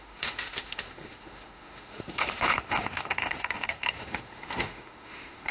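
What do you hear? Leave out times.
Bicycle chain and drivetrain worked by hand to check the gear cable adjustment: scattered clicks.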